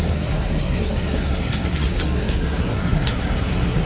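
Steady low vehicle rumble with a few faint ticks.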